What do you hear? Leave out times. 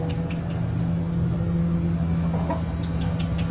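Kandhari Aseel rooster clucking, over a steady low hum, with two short runs of sharp clicks.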